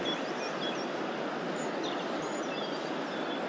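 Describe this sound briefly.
Steady rushing of a river's flowing water, with small birds chirping here and there over it.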